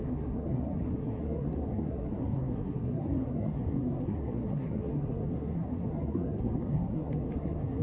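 Steady cabin noise of an Airbus A320 in flight, heard from a window seat: an even, low rush of airflow and engine noise with a faint hum in it.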